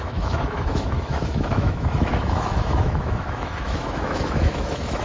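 Wind buffeting the microphone: an uneven low rumble with scattered faint clicks.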